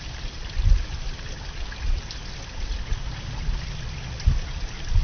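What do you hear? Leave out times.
Wind buffeting the microphone: an irregular low rumble that swells and drops in gusts.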